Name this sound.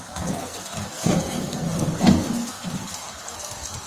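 metal parts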